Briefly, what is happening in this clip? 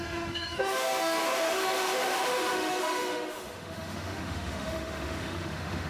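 Freight locomotive air horn sounding about five long blasts, the last the loudest. After it, the steady rumble of the train rolling past, with wheels clattering on the rails.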